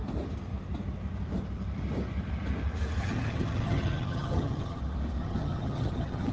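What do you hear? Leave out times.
Diesel locomotives rolling past close by.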